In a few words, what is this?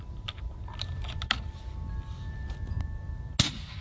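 air rifle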